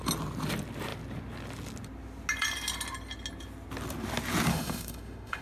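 Dry dog kibble scooped with a metal measuring cup and poured into a dog bowl, the pellets rattling and clinking against the cup and bowl in several bursts.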